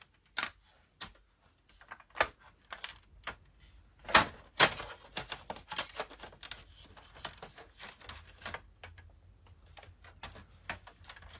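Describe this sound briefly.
A DVD box set and its packaging being handled: a string of sharp plastic clicks and taps.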